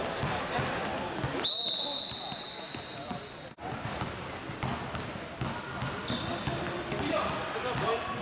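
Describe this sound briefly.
Basketball game in a gym: the ball bounces on the hardwood under echoing shouts of players.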